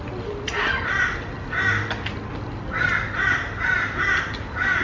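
A crow cawing, a run of about ten short harsh calls starting about a second in.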